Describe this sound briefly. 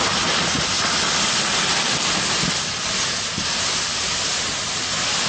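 A large bundle of cut fern fronds rustling as it is carried on someone's back and set down.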